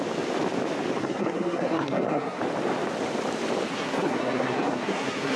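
Wind buffeting the microphone: an uneven, gusting rush of noise.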